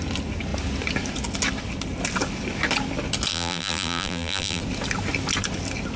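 Close-up eating sounds: two people biting and chewing a steak quesadilla and fish tacos, with scattered short wet clicks and smacks that come thicker about halfway through, over a faint steady hum.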